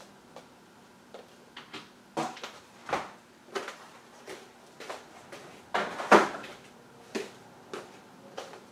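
Irregular clicks, knocks and short scrapes of small parts and tools being handled on a workbench, the loudest knock a little past six seconds in.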